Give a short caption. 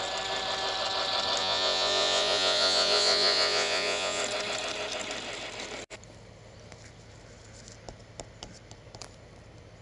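Garden-scale electric model train passing close on its track: a whirring motor with fast wheel clatter that swells and fades as it goes by, three passes in a row.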